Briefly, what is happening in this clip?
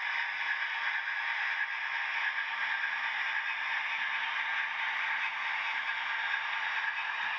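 A model railway train, a Class 60 diesel locomotive hauling coaches, rolling along the track: a steady hiss of small metal wheels on the rails with a faint low motor hum.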